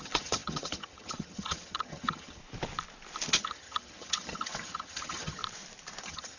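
Footsteps through tall grass and dry brush, with twigs and fallen branches crackling and snapping underfoot in irregular sharp clicks.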